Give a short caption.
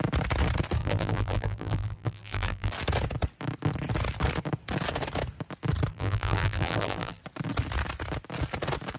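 Finale barrage of firework display shells launching from racked mortar tubes: dozens of lift charges firing in rapid, overlapping succession.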